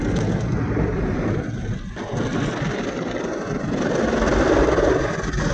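Automatic car wash heard from inside the car: water spraying and rotating wash brushes scrubbing over the windows and bodywork, over a low rumble from the wash machinery. The brush noise swells louder about four and a half seconds in as the brush sweeps across the windscreen.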